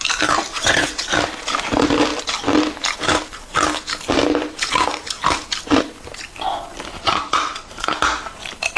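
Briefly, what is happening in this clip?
Hard clear ice being bitten and chewed.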